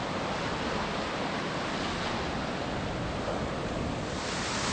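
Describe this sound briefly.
Ocean surf breaking and washing up the beach, with wind buffeting the microphone in a low rumble.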